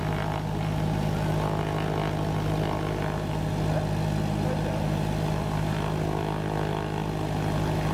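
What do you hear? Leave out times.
Cessna 172M Skyhawk's four-cylinder Lycoming piston engine and propeller running steadily at low power, a constant low drone.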